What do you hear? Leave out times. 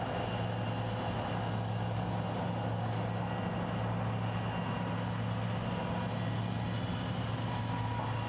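John Deere 2066 combine harvester running steadily while harvesting: an even mechanical drone of engine and threshing machinery over a low hum.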